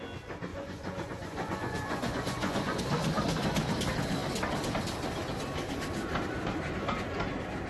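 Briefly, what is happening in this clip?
Steam train passing close by.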